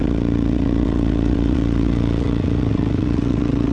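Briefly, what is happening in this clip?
Off-road vehicle engine running at a fairly steady speed while riding over rough ground, with a few brief knocks and rattles.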